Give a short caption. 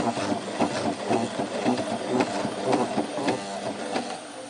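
Woodworking power tools cutting wood.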